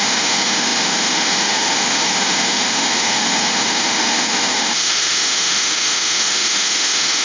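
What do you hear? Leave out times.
A few light clicks as a plastic 3D-printed dimple die is set onto an aluminium sheet.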